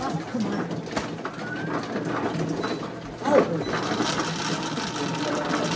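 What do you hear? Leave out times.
An automatic mahjong table at work: tiles clatter as they are pushed in, and the table's motor runs while it shuffles and raises new tile walls. Voices murmur in the background.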